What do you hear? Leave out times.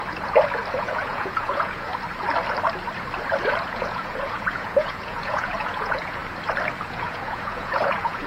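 A shallow creek running over a stony bed in a faint, steady babble, dotted with many small irregular plinks and splashes.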